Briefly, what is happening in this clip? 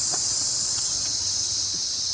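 Insect chorus in the trees.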